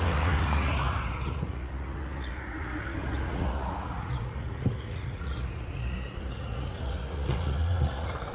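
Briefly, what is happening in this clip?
Street traffic: several cars pass one after another, each engine rumble swelling and fading.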